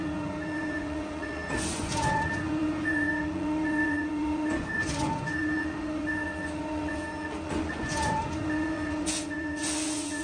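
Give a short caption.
A concrete mixer truck and concrete pump running: steady diesel engine hum.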